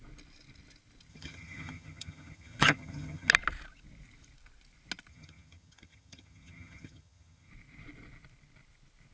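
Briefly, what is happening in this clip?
Plastic sit-on kayak being paddled.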